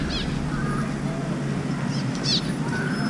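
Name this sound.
bird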